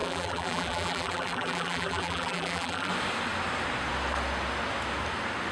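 Steady outdoor background noise of distant road traffic, with no clear single event.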